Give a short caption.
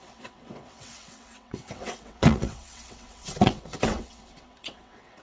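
Long cardboard box being handled and opened: irregular knocks, scrapes and rustles of cardboard, with a few sharper knocks.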